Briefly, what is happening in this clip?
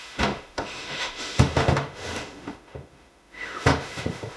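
A painted mirror frame knocking and scraping against a board-panelled wooden wall as it is lifted and fitted onto its hanger: a few separate thumps.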